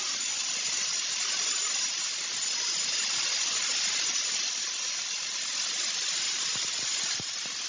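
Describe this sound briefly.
Stick arc welding.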